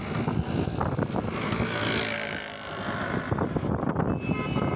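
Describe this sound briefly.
Traffic noise heard from a moving motorcycle on a truck-lined highway: steady road and wind rumble.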